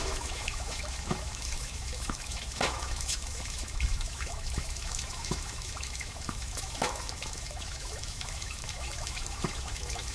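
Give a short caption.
Tennis ball struck by a racket on groundstrokes.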